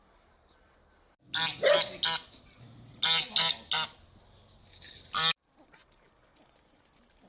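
Domestic white goose honking loudly. The honks start about one and a half seconds in and come in two quick runs of several honks each, then one last honk about five and a half seconds in.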